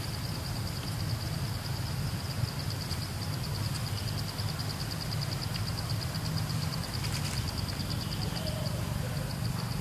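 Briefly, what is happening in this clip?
Steady high-pitched insect drone, pulsing rapidly without a break, over a continuous low rumble.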